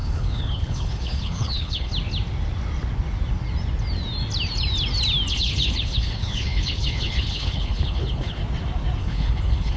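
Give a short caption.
Swallows twittering in flight.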